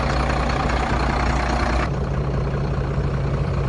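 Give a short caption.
A 2006 Iveco Trakker AD260T3 truck's diesel engine idling steadily with a low hum.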